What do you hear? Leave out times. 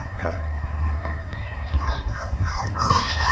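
A litter of young puppies whimpering and squeaking: many short, overlapping high whines that rise and fall, over a steady low hum.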